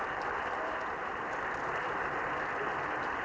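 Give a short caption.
Steady applause from the assembled senators and guests, a dense even clatter of many hands that holds at one level throughout.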